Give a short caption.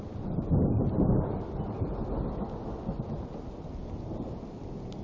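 Thunder.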